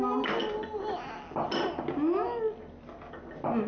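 A wooden toy knife knocking against a wooden toy fruit and board in a few sharp clicks: one about half a second in, one near the middle and one near the end, with voices talking in between.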